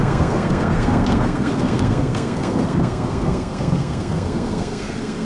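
A roll of thunder dying away slowly over steady rain.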